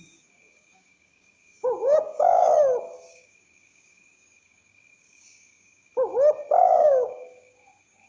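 Spotted dove (tekukur) cooing: two loud, throaty multi-note coo phrases about four seconds apart.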